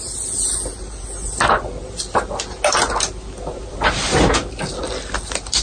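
Clear protective plastic film being peeled off the glass back of a Samsung Galaxy S10 Plus by gloved hands: a few quiet crackles and rustles of the film, with a sharp click near the end.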